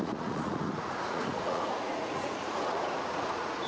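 Steady street noise of road traffic with wind buffeting the microphone, and faint voices in the first couple of seconds.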